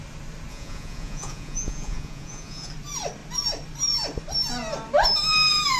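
A husky-type dog whining: faint high squeaks, then several short falling whines, then one longer whine that drops at the end, the way a dog frightened by thunder cries.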